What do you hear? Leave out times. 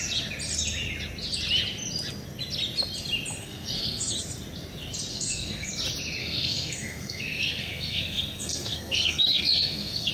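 Small birds chirping continuously in short, rapid calls over a steady background hiss.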